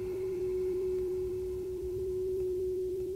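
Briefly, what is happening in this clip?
Crystal singing bowl ringing out with one steady pure tone after being played, its higher overtones already gone.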